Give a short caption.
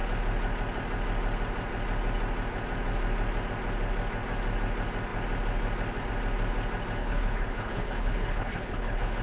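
Cummins DMF14HZ horizontal six-cylinder turbo diesel of a KiHa 47 railcar idling steadily: an even, low running note with a slow, regular swell and fade in loudness.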